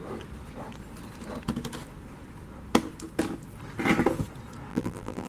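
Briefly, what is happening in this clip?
Brown bear gnawing on a chunk of wood.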